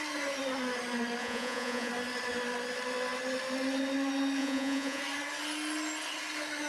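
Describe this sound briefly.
Concrete needle (poker) vibrator running in fresh concrete.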